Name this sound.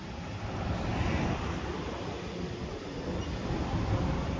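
train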